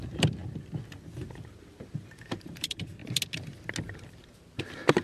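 Irregular clicks and knocks of hand work at a car's steering-shaft universal joint under the steering column, as tools and metal parts are handled to work the joint loose.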